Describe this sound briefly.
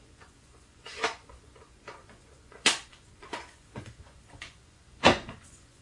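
Scattered clicks and knocks of small craft items being handled and set down on a tabletop, about six in all.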